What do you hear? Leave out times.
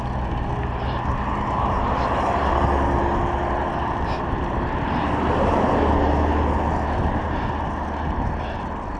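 Road traffic passing close to a moving bicycle: motor vehicles, among them a minibus and a bus, go by in swells of engine and tyre noise.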